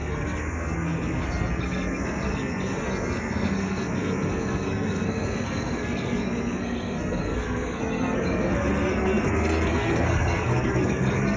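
Motor vehicle traffic on a city road, with engines running loudly and steadily close by. One engine's pitch rises near the end.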